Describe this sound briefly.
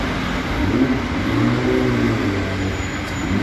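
City street traffic noise on a busy road.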